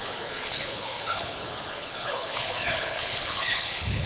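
A basketball bouncing a few times on a wooden gym court as it is passed to the free-throw shooter and dribbled before the shot, over low crowd chatter in the gym.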